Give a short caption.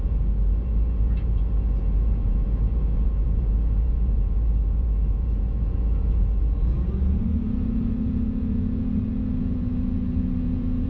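Volvo EC220 excavator's diesel engine heard from inside the cab, running low and steady.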